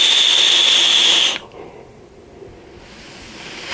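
Air hissing through the airflow of a Wotofo Flux sub-ohm mesh-coil vape as a long drag is pulled, with a steady whistle-like tone over the hiss. The airflow is a little loud but not very turbulent. It stops suddenly about one and a half seconds in, and a faint exhale starts just before the end.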